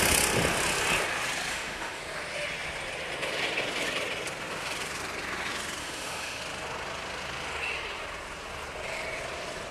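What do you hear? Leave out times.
Sodi RT8 rental karts' four-stroke engines passing on a wet track.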